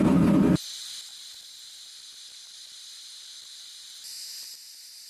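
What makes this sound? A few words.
gas forge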